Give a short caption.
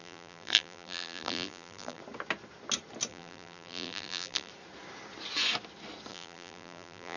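Hands handling a small power-supply circuit board and electrolytic capacitors on a cutting mat.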